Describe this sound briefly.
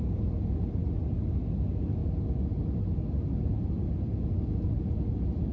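Steady low rumble of jet airliner cabin noise, engines and airflow heard from a window seat over the wing during the descent to land, with a faint steady hum above it.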